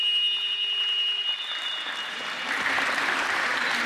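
Sports-hall scoreboard buzzer holding one steady tone for full time, cutting off about one and a half seconds in; applause starts near the end.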